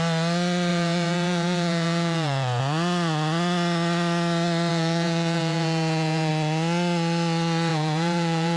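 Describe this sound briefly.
Stihl MS 500i two-stroke chainsaw held at high revs, cutting into a walnut trunk.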